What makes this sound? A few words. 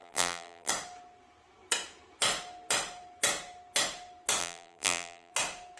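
hammer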